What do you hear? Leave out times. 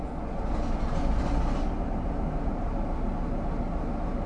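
Class 33 diesel locomotive's Sulzer engine idling with the train at a stand, heard as a steady low hum through the observation car.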